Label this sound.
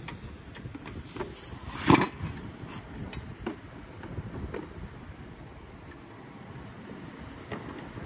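power wrench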